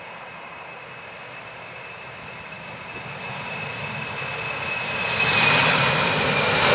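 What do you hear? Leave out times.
Embraer ERJ-195's twin GE CF34-10E turbofan engines at full takeoff thrust as the jet rolls and climbs past.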